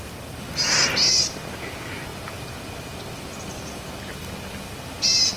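Boreal chickadees calling: two quick high notes about a second in, then another pair near the end.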